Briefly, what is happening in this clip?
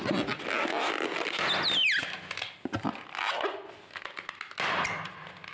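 Inflated latex twisting balloons squeezed and rubbed by hands: a dense, continuous run of rubbery squeaks and scrapes.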